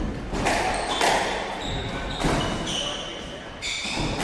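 A squash rally: the ball struck by rackets and hitting the walls several times, with shoes squeaking on the wooden court floor.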